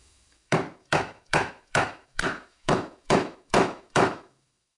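Nine sharp wooden knocks, a little over two a second, then stopping, as a walnut chisel handle with a brass ferrule is struck to seat it onto the chisel.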